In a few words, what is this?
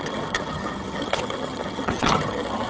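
sewing machine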